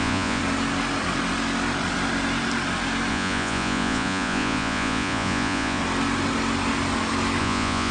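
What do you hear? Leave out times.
Small engine running steadily at a constant speed, an even, unbroken drone.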